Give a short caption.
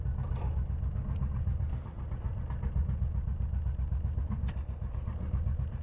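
Sailboat's inboard diesel engine running steadily under way, a low continuous drone.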